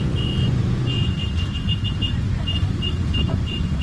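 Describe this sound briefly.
Many motorcycle engines, cruisers and sport bikes in a slow-moving column, running together in a steady low drone as they pass at low speed.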